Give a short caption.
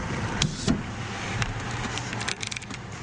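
Pickup truck running, heard from inside the cab.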